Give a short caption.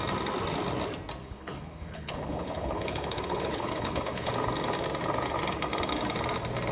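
Lionel 783 Scale Hudson O gauge model steam locomotive running along three-rail track. Its electric motor, gearing and wheels on the rails make a steady mechanical whir. It has just been cleaned and lubricated, and it is running better.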